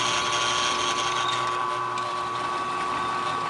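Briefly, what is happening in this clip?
Milling machine spindle running steadily with a drill bit boring out the cross pin hole in a steel brush hog wheel spindle, re-drilling a hole that had been beaten egg-shaped back to size.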